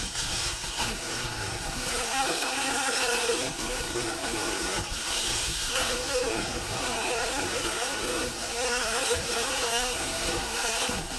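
Yato YT-82185 portable band saw running, its blade cutting through a steel angle: a steady motor whine with metal-cutting hiss. The pitch dips briefly twice as the motor takes load.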